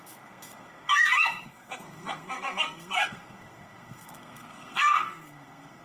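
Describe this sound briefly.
A husky and a puggle barking and yipping in play.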